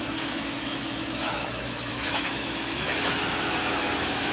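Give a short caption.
An engine running steadily at one pitch.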